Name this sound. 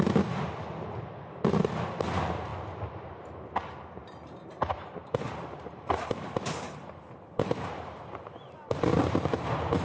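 fireworks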